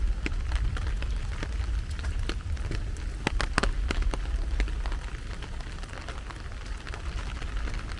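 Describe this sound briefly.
Rain falling, with many sharp drop taps over a steady patter.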